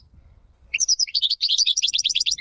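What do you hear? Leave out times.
European goldfinch singing: bursts of rapid, high twittering phrases with short pauses between them.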